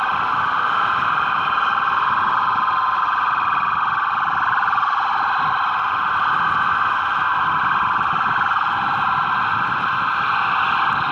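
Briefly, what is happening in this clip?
Police patrol car sirens sounding without a break, with street traffic and engine noise underneath.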